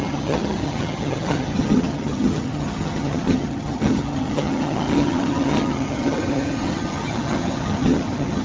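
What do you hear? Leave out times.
Electric-hauled passenger train rolling past along the platform.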